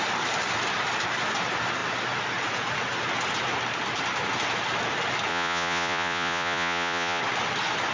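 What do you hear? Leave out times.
Heavy rain falling on corrugated metal roofs, a steady, even hiss.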